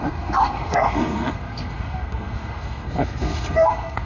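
A 10-week-old puppy giving short high calls while it bites and tugs a padded bite sleeve, a few about a second in and a louder one near the end.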